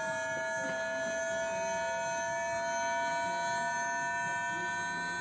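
VVVF inverter whine of a Tokyu 9000 series electric train accelerating: several steady tones climbing slowly in pitch together.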